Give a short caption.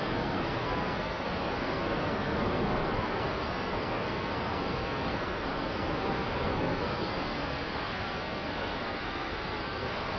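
Steady rush of airflow buffeting the microphone of a camera riding on a large-scale model aircraft in flight, with a faint steady tone underneath.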